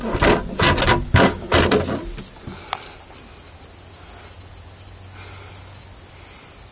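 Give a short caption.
Plastic cat flap clattering as it is pushed open and swings against its frame.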